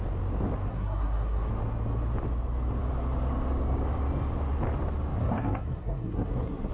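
A heavy vehicle engine running steadily as a deep rumble, with wind on the microphone; the rumble eases off about five seconds in.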